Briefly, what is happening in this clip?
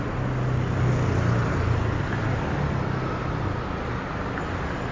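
Street traffic: the running engines and tyre noise of passing cars and motorbikes.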